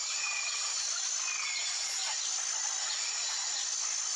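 Nature ambience: a steady high insect or cricket drone, with a couple of short bird whistles early on.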